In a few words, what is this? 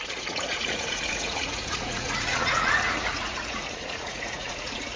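water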